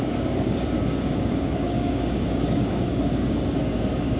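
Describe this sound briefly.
Helsinki metro train running at speed, heard from inside the carriage: a steady low rumble of wheels on the rails.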